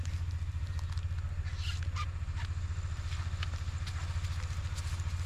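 A small engine running steadily at idle, a low, rapid, even pulsing, with light rustling and a few clicks about one and a half seconds in.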